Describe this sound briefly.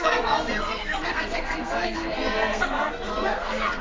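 Many women talking at once in small groups, overlapping conversations merging into a steady chatter in a large room.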